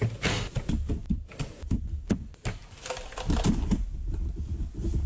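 Plastic clicks and clacks as keycaps are pulled off a Filco Majestouch mechanical keyboard and dropped on the work mat, with low thumps as the keyboard is handled and turned over.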